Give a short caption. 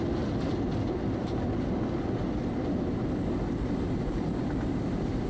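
Airbus A320 heard from inside the aircraft: a steady rumble of engines and airflow that holds even, with no sudden changes.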